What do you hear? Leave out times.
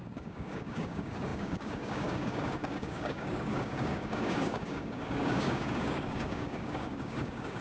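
Class 14 diesel-hydraulic shunter D9521 running along the line, its engine working under the clatter of wheels on rail joints.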